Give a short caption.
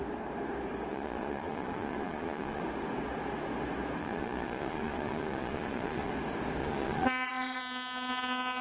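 Two ST44 (Soviet M62) diesel locomotives with two-stroke V12 engines drone as they approach at the head of a freight train.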